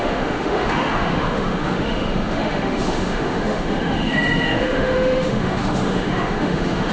yokohama, train station, ticket gates
At the central train station nearby the train gates with ticket slot machines that travelers need to pass and enter their ticket. A train driving in the station on the upper level.
international city scapes - topographic field recordings and social ambiences
30 June, ~12:00